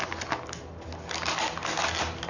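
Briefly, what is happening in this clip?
Cardboard box and clear plastic blister tray of an action figure being opened and slid out by hand.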